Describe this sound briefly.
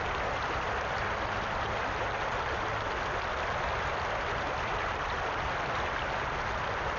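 Shallow river flowing over a stony bed: a continuous, even rush and ripple of water.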